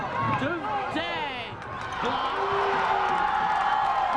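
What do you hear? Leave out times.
Basketball game play in a gym: the ball bouncing on the hardwood court amid players' and spectators' voices and shouts, continuous throughout.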